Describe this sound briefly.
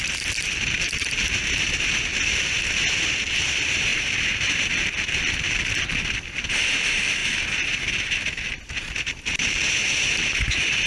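Gale-force wind buffeting the microphone on the deck of a heeled sailboat, with sea water rushing and breaking along the hull.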